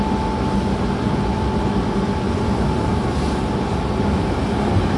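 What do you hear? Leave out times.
Tobu 20400 series electric train running, heard inside the passenger car.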